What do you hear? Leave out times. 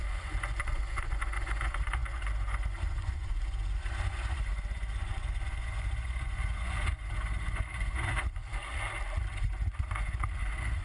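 31 hp Mudbuddy Hyperdrive mud motor running steadily, pushing a boat along at cruising speed.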